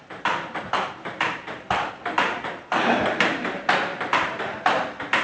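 Table tennis rally: the ball clicking off the players' pimpled-rubber bats and the table in quick alternation, about four hits a second without a break.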